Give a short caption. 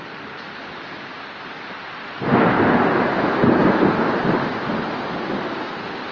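Steady rain falling.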